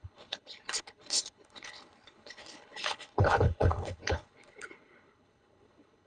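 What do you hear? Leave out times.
Scissors snipping paper and card in short, irregular cuts, with paper rustling and rubbing as it is handled.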